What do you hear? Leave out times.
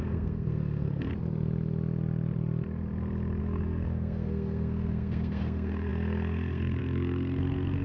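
Royal Enfield Classic 350's single-cylinder engine pulling a riding motorcycle along the road.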